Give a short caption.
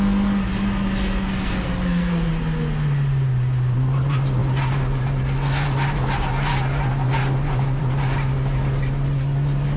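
Volkswagen Polo 6N1 track car's engine heard inside its stripped cabin, driven hard on track.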